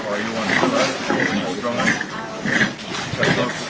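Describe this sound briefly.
Indistinct, muffled voices over rough, continuous background noise.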